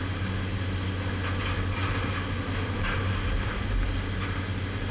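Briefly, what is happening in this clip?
Inside the cab of a Caterpillar 345C UHD demolition excavator: the diesel engine runs steadily under hydraulic load. Several sharp knocks and cracks break through as the Atlas Copco CC 4700 demolition shear works the scrap and timber pile.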